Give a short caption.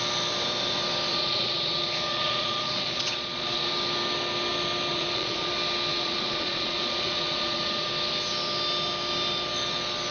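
Ridgid table saw running steadily with a constant whine while a trim blank is pushed along the fence over the spinning blade. It is a shallow scoring pass, the first of several that creep the cut up to final height.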